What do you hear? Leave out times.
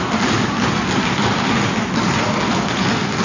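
Basketballs bouncing continuously on a court, many thumps overlapping, with indistinct voices mixed in.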